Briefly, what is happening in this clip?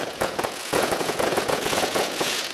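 Fireworks crackling and popping in a dense, rapid, unbroken string of small bangs.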